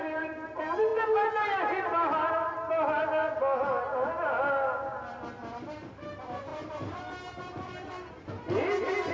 Rishikesh, India, North Indian Wedding
late afternoon, from the Nepali Restaurant rooftop
Uttarakhand, India